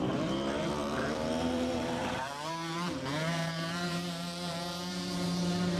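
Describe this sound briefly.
Several 50cc mini ATV engines racing at once, their pitch repeatedly rising and falling as the riders rev up and ease off.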